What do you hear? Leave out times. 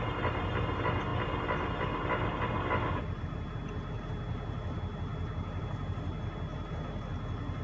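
CNC-converted Bridgeport milling machine running an engraving program: its ClearPath servo motors and ball screws drive the axes with a steady whine while the Tormach engraving tool traces its path.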